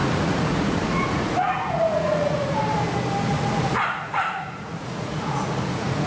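Shelter dogs in chain-link kennels: a steady echoing din at first, then a dog whining in long falling and held tones, followed by two sharp barks just after three and a half seconds in.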